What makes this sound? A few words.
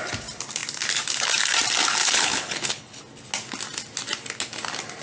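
card pack wrapper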